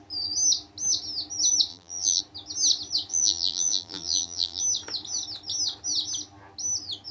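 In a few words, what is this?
chick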